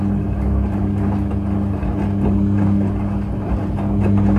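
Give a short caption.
Front-loading washing machine tumbling a load of wet clothes in the wash cycle: a steady motor hum over the noise of the turning drum and laundry.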